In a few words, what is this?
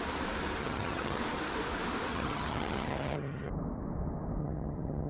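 river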